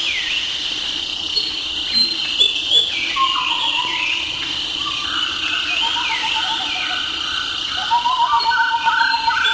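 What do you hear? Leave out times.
Birds chirping and twittering together.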